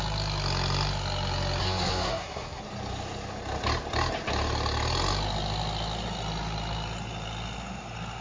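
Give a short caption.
Farm tractor engine running under load as its front blade pushes soil.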